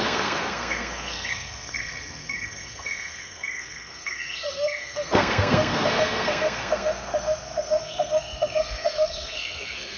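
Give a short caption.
Birds calling outdoors.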